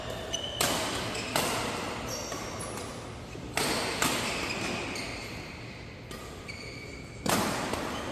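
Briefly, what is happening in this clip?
Badminton rackets striking the shuttlecock in a doubles rally: about six sharp smacks at irregular intervals, each ringing on in a large echoing hall. Short high squeaks from players' shoes on the court mat come between the hits.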